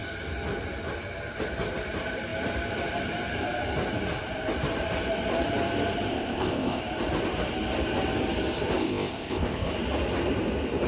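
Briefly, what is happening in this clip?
JR Nambu Line E233-series electric commuter train pulling out of the station. Its motor whine rises slowly in pitch as it gathers speed, with wheels clicking over rail joints. It grows louder as the cars pass close by.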